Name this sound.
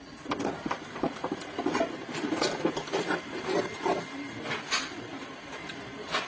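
stove burner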